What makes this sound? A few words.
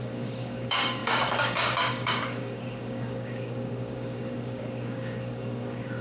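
dishes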